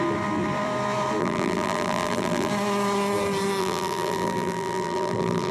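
Several radio-controlled racing boats running at speed, their motors giving overlapping steady high whines at different pitches.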